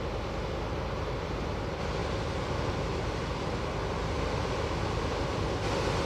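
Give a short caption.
Chemical tanker passing close by: a steady rush of bow-wave water and ship machinery noise with a steady hum, growing gradually louder as the ship goes past.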